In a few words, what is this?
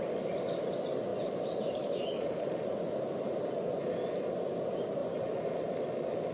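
outdoor ambience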